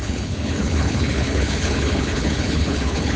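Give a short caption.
Freight cars of a manifest freight train rolling past close by: a steady, loud rumble and clatter of steel wheels on the rails.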